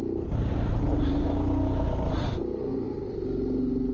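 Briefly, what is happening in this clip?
Motorcycle engine running at low speed in a shallow rocky stream crossing, its pitch shifting a little with the throttle.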